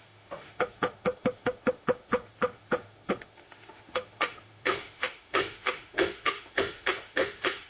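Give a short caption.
Small hammer driving nails into a wooden plank.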